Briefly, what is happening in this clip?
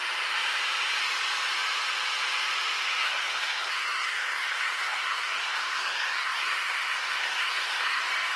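Some rustling and a couple of clicks.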